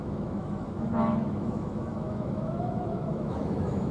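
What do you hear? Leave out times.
Intercity coach buses running slowly with a steady engine rumble.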